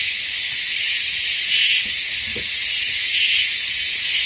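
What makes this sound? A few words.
insects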